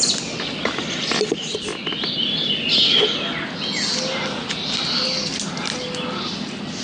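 Birds chirping over a steady outdoor hiss, with a few sharp clicks about a half to one and a half seconds in.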